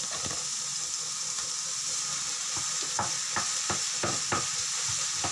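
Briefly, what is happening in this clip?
Minced beef sizzling in a hot frying pan with oil, onion and garlic.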